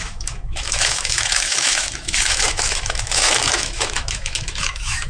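Silver foil wrapper of a Bowman Draft jumbo card pack crinkling as it is torn open by hand.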